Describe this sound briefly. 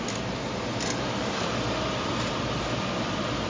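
HP Scitex FB700 UV flatbed printer running a nozzle test print: a steady whir of fans and the moving print carriage.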